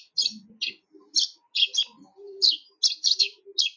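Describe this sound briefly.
Sparrows chirping in a fast, busy run of short notes, with fainter low calls underneath.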